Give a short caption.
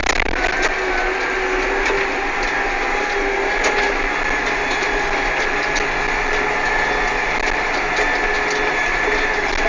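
Tractor engine running steadily while driving, heard from inside the cab, with frequent light clicks and rattles.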